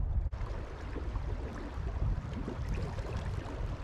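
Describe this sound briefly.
Flowing creek water rushing over a shallow riffle.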